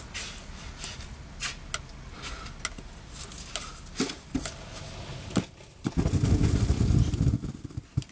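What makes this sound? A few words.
falling snow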